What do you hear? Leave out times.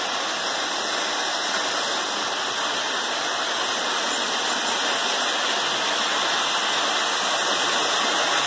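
Several electric model trains running together on metal track.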